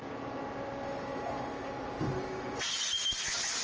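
Mazak Quick Turn 10N CNC lathe humming steadily, with a few steady tones, as its tapping cycle ends. A little over two seconds in comes a thump, then a loud hiss takes over.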